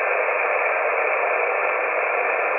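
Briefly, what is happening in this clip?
Steady static hiss from a CB radio receiver tuned to the 27 MHz band, with no station coming through.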